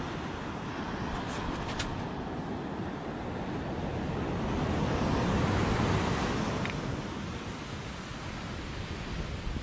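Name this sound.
ocean surf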